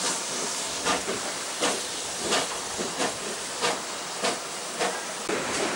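Steam locomotive working at low speed: slow, regular exhaust chuffs over a steady hiss of steam.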